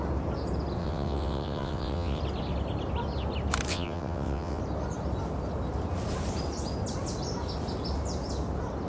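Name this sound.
ambience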